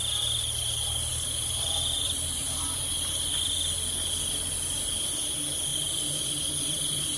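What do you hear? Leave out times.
Continuous chorus of crickets and other insects: a very high steady trill and a lower one that swells in pulses, over a low background rumble.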